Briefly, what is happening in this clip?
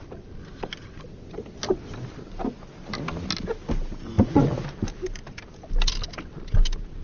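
Scattered light clicks, taps and knocks of a fishing rod, reel and line being handled on a jet ski.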